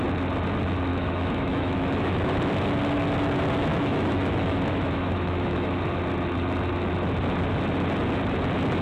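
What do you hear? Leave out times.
Model aeroplane's motor and propeller running steadily, heard close up from the wing, over wind noise.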